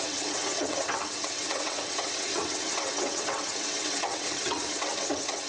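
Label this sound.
drill press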